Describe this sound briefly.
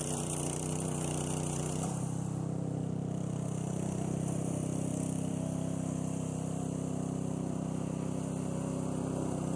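Small gasoline garden tiller engine running steadily while working the soil. It drops somewhat quieter for a stretch.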